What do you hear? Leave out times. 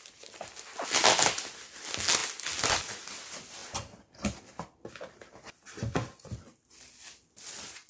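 Bubble wrap and plastic packaging rustling and crinkling in irregular bursts, with some tearing, as boxes and a glass storage canister are unwrapped by hand.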